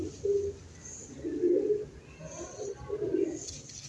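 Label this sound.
pigeon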